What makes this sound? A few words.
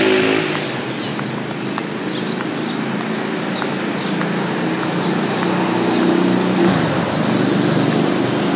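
road traffic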